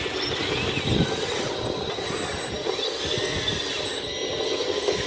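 Working RC construction models, a Metalhobi Hidromek H4 500 hydraulic excavator and a Carson Liebherr LR 634 dozer: a steady mechanical whine from their motors and hydraulic pump, with higher tones gliding up and down as the machines move.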